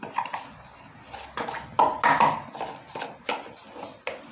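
A metal spoon tapping and clinking against an aluminium cooking pot as powdered spices are added: a string of short, sharp, ringing taps, with the loudest few about halfway through.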